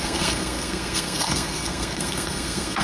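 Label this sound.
utensil taps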